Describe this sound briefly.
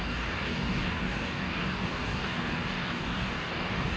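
Steady hiss with a low hum under it: the background noise of an old film soundtrack in a pause between lines of dialogue.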